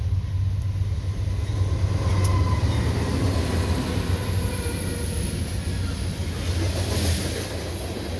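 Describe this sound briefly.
Freight train of covered hopper cars passing at close range: a steady, loud rumble of rolling steel wheels with irregular clickety-clack over the rail joints.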